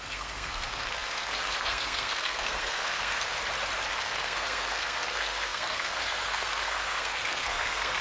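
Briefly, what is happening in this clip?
Steady dense hiss of running water.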